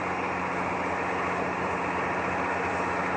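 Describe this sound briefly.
Motorboat engine running steadily at cruising speed, with water rushing past the hull.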